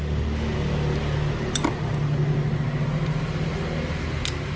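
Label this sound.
machine hum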